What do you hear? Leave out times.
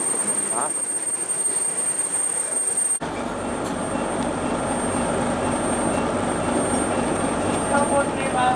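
Jet airliner noise at the stand.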